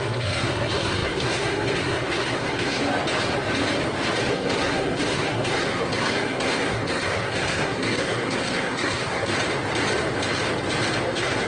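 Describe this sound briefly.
Power looms weaving, a steady fast clatter of the loom mechanism beating out each pick in an even rhythm.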